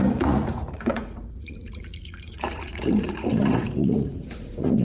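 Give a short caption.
Kitchen handling sounds: sharp clanks and knocks as a stainless steel pot with a glass lid is set on a gas stove.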